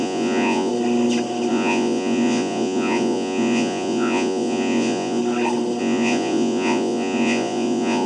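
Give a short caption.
Treadmill in use.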